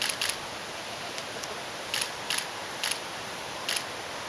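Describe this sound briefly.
Sharp clicks, about eight of them, several in quick pairs, irregularly spaced over a steady hiss.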